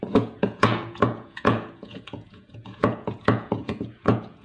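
Wooden pestle pounding boiled tomatoes in a wooden mortar: a steady run of dull, hollow wooden thuds, about three to four a second.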